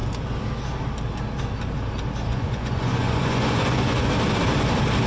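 Cabin heater blower fan of a Peugeot 207, a steady rush of air that swells louder about two and a half seconds in as the fan speed is turned up, then drops back near the end. A low steady hum runs underneath.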